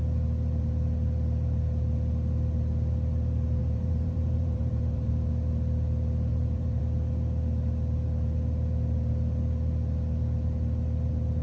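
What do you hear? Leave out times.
Cessna 182's six-cylinder piston engine and propeller droning steadily, heard from inside the cockpit on the landing approach.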